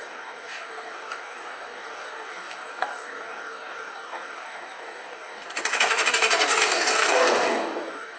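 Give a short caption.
Grizzly wood lathe running steadily with a spinning segmented bowl blank.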